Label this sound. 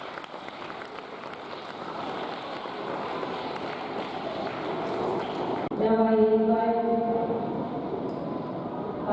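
applause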